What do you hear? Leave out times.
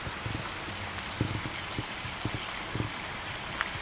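Steady rush of running water, with a few soft low thumps.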